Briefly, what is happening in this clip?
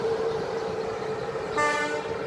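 CFR Electroputere LE 060 EA class 43 electric locomotive running past, its steady hum and a faint rising whine growing louder as it nears.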